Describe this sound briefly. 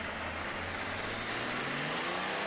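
Car engine revving hard.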